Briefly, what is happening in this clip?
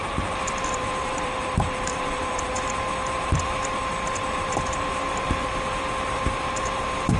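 Scattered sharp clicks and knocks at uneven intervals.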